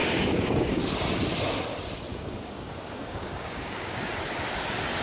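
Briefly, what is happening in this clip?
Small waves breaking and washing up a sandy beach.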